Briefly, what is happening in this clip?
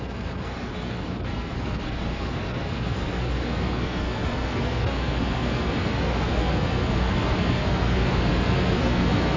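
Steady hiss of analogue tape noise with a faint low hum, slowly growing louder; no programme sound over it.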